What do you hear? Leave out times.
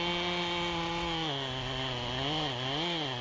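A chainsaw running.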